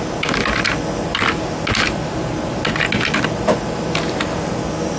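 Typing on a computer keyboard: short runs of key clicks, a few keystrokes at a time with pauses between, the sharpest clicks about two seconds in and just before the end.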